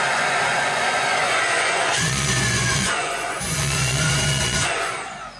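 TROUVER Power 11 cordless handheld vacuum's brushless high-speed motor running at its highest suction stage, full power, with a steady high whine. Twice in the middle its pitch dips and a deeper rumble comes in. Near the end it winds down with a falling whine and fades out.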